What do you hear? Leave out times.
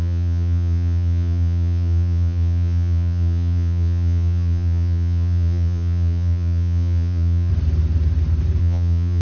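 Motorboat engine running steadily, a constant low hum.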